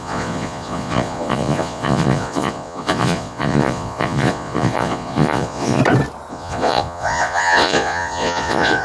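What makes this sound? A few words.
chicken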